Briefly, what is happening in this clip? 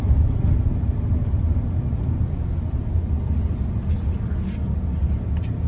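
Vehicle driving, heard from inside the cab: a steady low rumble of engine and road noise.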